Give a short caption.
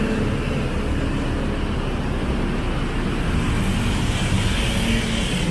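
Steady road traffic noise: cars passing one after another, their engine rumble swelling and fading several times over a constant hum of tyres and engines.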